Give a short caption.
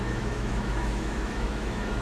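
Steady low mechanical hum of running machinery, with a faint thin whine held above it.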